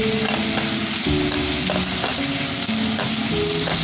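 Minced ginger, garlic and dried shrimp sizzling in oil in a pot, with a utensil clicking against the pot about twice a second as they are stirred.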